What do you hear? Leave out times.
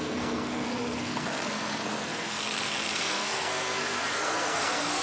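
Drag cars' engines held at high revs on the starting line.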